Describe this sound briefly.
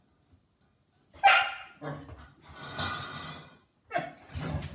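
Nova Scotia Duck Tolling Retriever barking in play.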